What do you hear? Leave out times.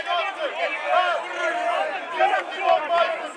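Several people chattering and calling out close by, their voices overlapping continuously: spectators talking among themselves at a football match.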